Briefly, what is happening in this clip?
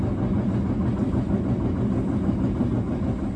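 JR Kyushu 821 series electric multiple unit running at speed, heard from inside the front car: a steady wheel-on-rail rumble with a faint whine from its Mitsubishi SiC VVVF traction equipment.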